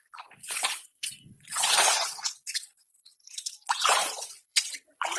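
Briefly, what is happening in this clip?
Bare feet treading in soft mud under shallow water.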